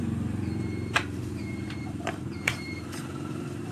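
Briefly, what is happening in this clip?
A steady low engine hum runs throughout.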